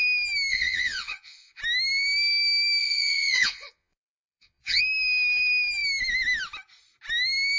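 A girl screaming in long, shrill, high-pitched shrieks: two back to back, a pause of about a second, then two more. Each holds one steady pitch; the first of each pair wavers downward at its end, and the second drops sharply as it cuts off.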